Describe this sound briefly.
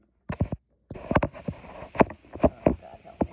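Handling noise at the phone's microphone as the phone is set up and moved: an irregular run of knocks, bumps and rustles.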